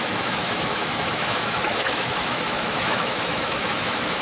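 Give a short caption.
Small waterfall pouring into a rocky stream pool, a steady rush of water.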